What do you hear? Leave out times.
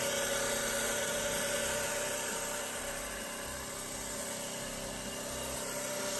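Paragon PV32R marine transmission spinning on a test dyno, a steady mechanical whine and hum made of several held tones, its pump moving fluid through the test lines.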